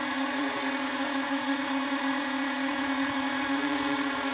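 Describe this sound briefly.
Handheld 1600 W heat gun running steadily, its fan motor giving an even whine over a rush of blown air.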